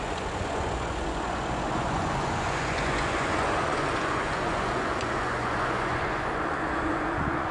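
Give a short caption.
Airliner jet engines on the airfield.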